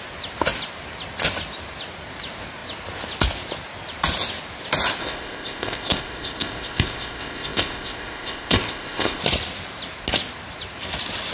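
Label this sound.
blade chopping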